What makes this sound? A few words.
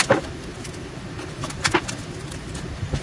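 battery pack handling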